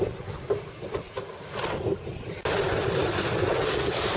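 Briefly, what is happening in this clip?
Wind buffeting the microphone over open water, with waves slapping and splashing against a boat's hull.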